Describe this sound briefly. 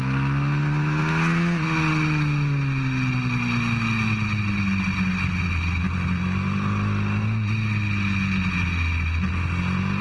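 190cc pit bike's single-cylinder four-stroke engine under load on a track lap. Its pitch climbs steadily as it accelerates and falls away into the corners, over and over, with a few abrupt dips in pitch along the way.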